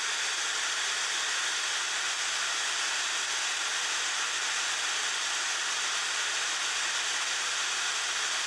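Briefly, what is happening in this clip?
Big blower fan running with a steady, even whoosh while it cools a 400-watt Peltier module.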